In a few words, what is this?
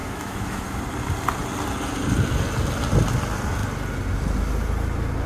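wind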